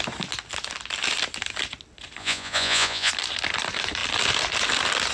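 Paper gift wrapping crinkling and rustling in the hands as a present is handled and opened. It gets busier and louder about halfway through.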